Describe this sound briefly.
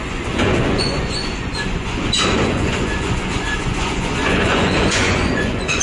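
Large intercity buses moving at a ferry dock: steady heavy engine rumble.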